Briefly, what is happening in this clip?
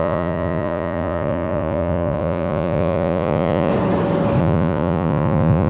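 Sur-Ron X electric dirt bike's motor and drivetrain whining as it rides. The whine holds a fairly steady pitch for a while.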